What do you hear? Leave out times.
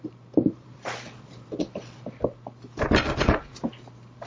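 Cast-iron and steel parts of an antique belt lacer being handled and fitted together: irregular clinks, knocks and light scrapes of metal, some of them quite sharp. A faint steady low hum sits underneath.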